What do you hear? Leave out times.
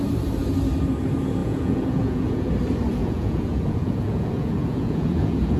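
RER B MI79 electric multiple unit pulling into the platform and braking to a stop.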